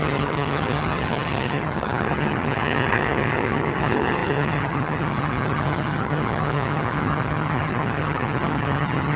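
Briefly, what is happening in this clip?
Steady city road traffic: cars passing on a multi-lane road.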